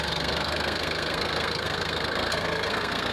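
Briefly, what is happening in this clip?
Vintage steel-wheeled tractor's engine running steadily while it pulls a plough through a field.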